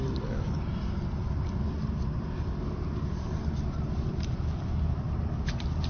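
Steady low outdoor rumble, with a few light clicks near the end as fish are handled in a cast net lined with chain sinkers.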